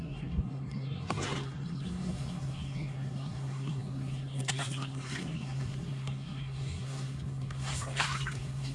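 Flathead catfish splashing and flopping at the water's edge in three short bursts as it is handled. Behind it are a steady low hum and scattered high chirping calls.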